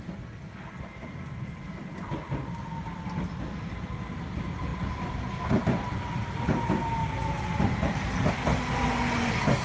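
Tokyu Setagaya Line tram approaching and passing, growing steadily louder. A whine falls slightly in pitch over several seconds, and from about halfway its wheels clack over the rail joints and the crossing.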